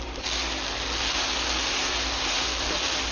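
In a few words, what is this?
frying pan sizzle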